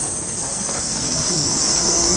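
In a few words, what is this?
cicada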